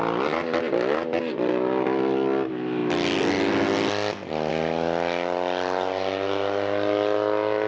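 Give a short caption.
Racing motorcycle engines revving hard up the hill climb.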